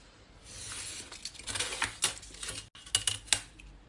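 A craft knife drawn along a metal ruler, cutting through printed paper on a cutting mat, with scratchy strokes and sharp clicks and clinks from the metal ruler being set down and moved.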